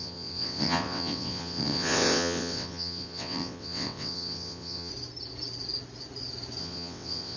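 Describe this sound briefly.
A cricket chirping in a continuous high, even trill.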